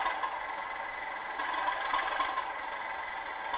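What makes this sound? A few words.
model locomotive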